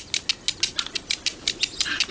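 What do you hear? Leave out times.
Japanese macaque knocking and rubbing stones together in its hands.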